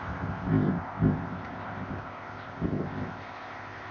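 Outdoor traffic ambience: a steady rumble of road traffic with irregular low swells, typical of wind buffeting the microphone.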